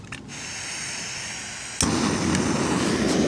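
Jetboil gas camping stove being lit: the gas valve opens with a faint hiss, then a sharp igniter click a little over one and a half seconds in, after which the burner runs with a steady, louder rushing sound.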